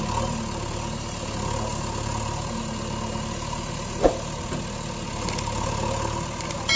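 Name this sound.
engine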